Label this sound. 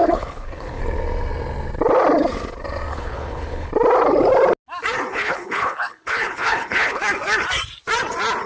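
dog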